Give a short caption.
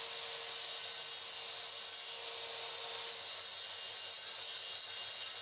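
Makita SP6000 plunge saw starting and running steadily as it cuts along its guide rail through a kitchen worktop.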